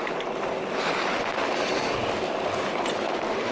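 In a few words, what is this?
bicycle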